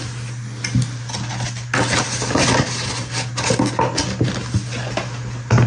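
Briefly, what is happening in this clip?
Foil-wrapped trading card packs being handled and shifted in stacks on a desk: scattered rustles, taps and clicks.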